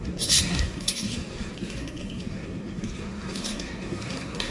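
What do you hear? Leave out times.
Small metallic clicks and scrapes of a spline roller tool working the screen spline into the channel of an aluminium screen-door frame at a corner.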